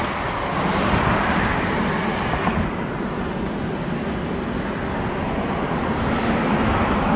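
Steady outdoor background noise: an even rushing hiss over a low rumble, like road traffic and wind, with no distinct events.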